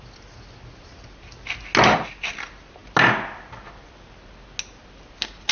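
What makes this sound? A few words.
power tool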